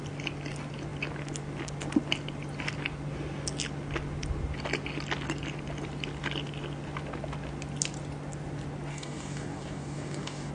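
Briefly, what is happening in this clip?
A person chewing and biting charcoal-dough pizza, with small crisp crunches and wet mouth clicks scattered through. A steady low hum runs underneath.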